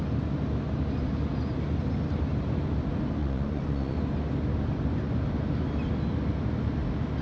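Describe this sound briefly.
Steady wind noise on the microphone mixed with ocean surf: an even, low rush with no breaks.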